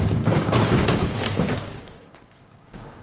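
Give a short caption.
Fabric cat tunnel rustling and crinkling as a cat plays against and inside it.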